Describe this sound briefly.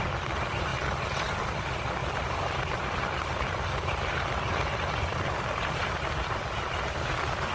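English Electric 12CSVT V12 diesel engine of a Class 37 locomotive working hard under power as the train accelerates through about 45 to 60 mph. It is a steady, unbroken drone mixed with the rush of passing air on the microphone.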